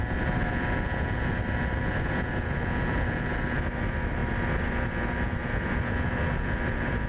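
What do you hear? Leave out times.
Polaris snowmobile engine running at a steady cruising speed, its note holding an even pitch over a constant low rumble, heard from a camera mounted on the hood.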